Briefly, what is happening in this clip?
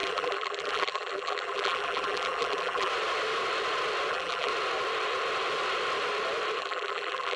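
Steady hiss of an FM radio receiver with its squelch open, from an Icom IC-2730A tuned to a Space Station pass.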